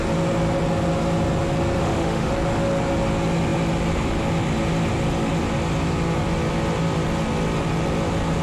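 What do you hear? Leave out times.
A rigid inflatable boat's engine running steadily at speed, a constant hum under the rush of wind and water from the moving hull.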